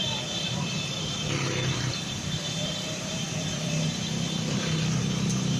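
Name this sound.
motor scooter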